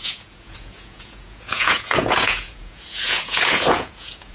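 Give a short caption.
Sheets of dried tea- and coffee-dyed paper rustling and crinkling as they are handled and turned over, in about six short bursts with quiet between.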